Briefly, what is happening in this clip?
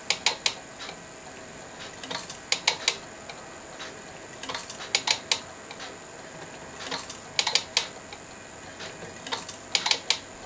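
Home-built 16mm/double-eight telecine working frame by frame.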